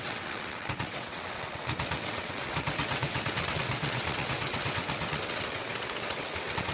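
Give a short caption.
Many machine guns firing together in a dense, unbroken barrage of rapid overlapping shots, with a few louder bangs standing out.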